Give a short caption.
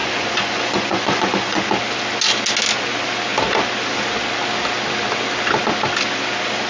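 Irregular clicks, taps and knocks of a plastic DSL modem case being worked open with a screwdriver and handled on a wooden bench, over a faint steady hum.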